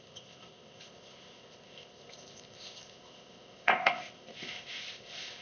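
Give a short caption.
Gloved hands mixing and kneading a soft, wet dough of flour, milk and egg in a plastic bowl: irregular rubbing and slapping strokes, with a few sharp knocks.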